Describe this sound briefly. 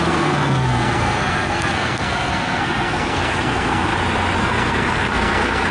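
A heavy diesel bus engine revs up and down through the gears as the vintage MAN bus pulls away and passes.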